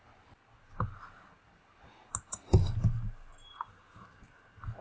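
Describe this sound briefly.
Computer mouse clicking now and then, single sharp clicks at irregular intervals.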